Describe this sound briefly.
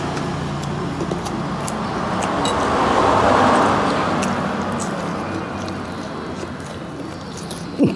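A metal spoon clinking and knocking against a plate during a meal.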